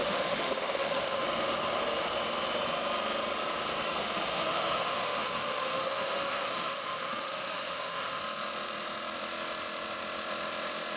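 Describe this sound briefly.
Sun 506 distributor tester running, spinning a Motorcraft distributor with a steady mechanical whine.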